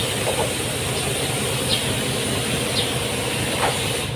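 Steady hissing noise over a low hum, the hiss dropping away about four seconds in.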